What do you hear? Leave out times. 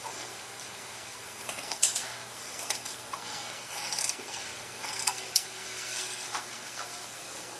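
Metal scissors cutting through denim to trim the hem off a jeans leg.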